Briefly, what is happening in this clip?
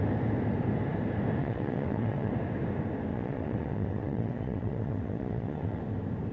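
Distant diesel freight locomotives running with a train in motion: a steady low engine drone and rumble that slowly fades.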